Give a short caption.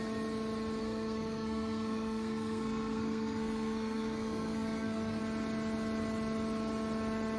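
Hydraulic power unit of a scrap metal shear baler running, a steady hum with a whine.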